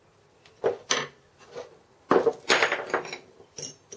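Small hammer tapping a centre punch to mark holes in cut steel arms on a wooden workbench: a few separate sharp taps, then a quicker run of knocks with some clatter around the middle.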